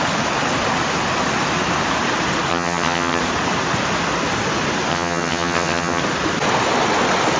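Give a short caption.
A rocky forest creek rushing steadily, a constant hiss of flowing water.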